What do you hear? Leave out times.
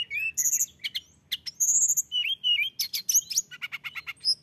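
Caged hill blue flycatcher (tledekan gunung) singing steadily and energetically: phrase after phrase of high, varied whistles, trills and sliding notes, with short gaps between them.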